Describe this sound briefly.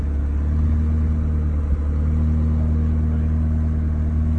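McLaren 720S twin-turbo V8 idling at the exhausts.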